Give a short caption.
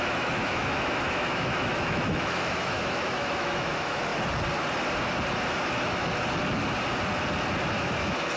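Hydraulic aerial work platform (boom lift) running steadily with a continuous engine noise.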